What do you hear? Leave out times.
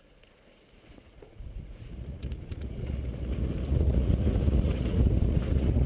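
Mountain bike rolling down a gravel trail: wind buffeting the camera microphone and the tyres rumbling over the dirt.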